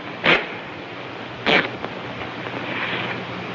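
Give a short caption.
A deck of playing cards being handled.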